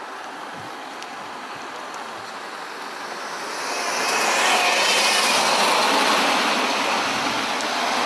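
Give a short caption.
A vehicle passes on the road.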